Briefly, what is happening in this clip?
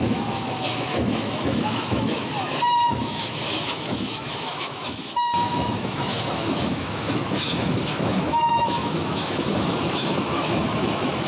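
Steam-hauled train of vintage passenger coaches rolling past close by: a steady rumble of wheels with rapid clicking over the rail joints and hissing steam. A few short high-pitched toots sound at intervals, at the loudest moments.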